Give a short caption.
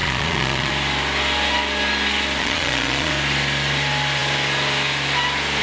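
Diesel engine of a Toro Greensmaster 3250-D ride-on greens mower running steadily as the mower drives forward on its freshly resealed hydraulic drive.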